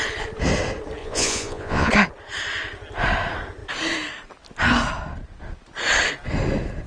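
A person breathing hard close to the microphone, in quick heavy breaths about one or two a second: out of breath from exertion.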